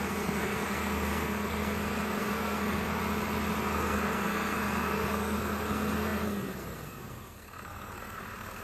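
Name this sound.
tractor engine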